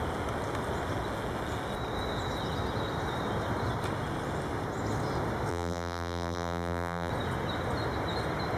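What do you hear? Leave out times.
Steady low outdoor rumble of background noise, like distant road traffic.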